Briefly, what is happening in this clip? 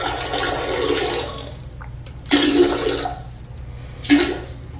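Toilet flushing.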